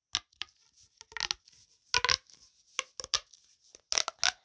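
Plastic pop tube fidget toy being stretched and squashed in the hands, giving an irregular string of sharp pops and clicks, a few with a short ring.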